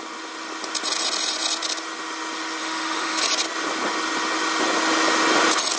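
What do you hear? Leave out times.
Air carbon arc gouging with a 5/16-inch carbon at 600 amps, blowing out old welds.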